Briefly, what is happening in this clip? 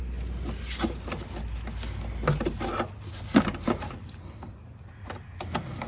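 Phillips screwdriver turning out the screw of the fuel filter's mounting clamp: faint scraping and small metal clicks.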